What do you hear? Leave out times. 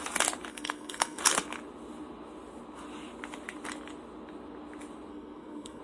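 Paper sleeve and foil wrapper of a Hershey's Cookies 'n' Creme bar being unwrapped by hand.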